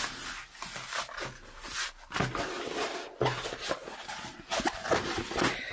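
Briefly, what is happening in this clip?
Diamond-painting canvas with its glossy plastic cover being unrolled and flattened by hand: irregular crinkling and rustling with a few sharp taps and clicks.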